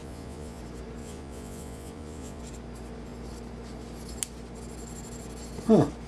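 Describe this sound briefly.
Fine steel wool rubbing over the steel slide of a Kel-Tec P3AT pistol, a steady soft scratching as a fresh gun-blue touch-up is blended in, over a steady low hum.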